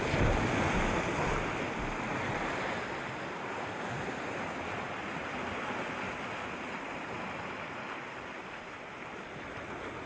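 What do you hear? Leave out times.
Sea surf washing over rocks, a steady rushing wash that slowly fades out.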